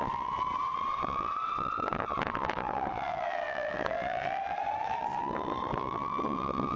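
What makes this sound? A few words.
police siren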